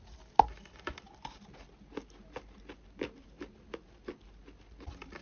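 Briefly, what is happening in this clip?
Close-up bites into and chewing of a lump of reddish-brown clay: a run of crumbly crunches and sharp cracks.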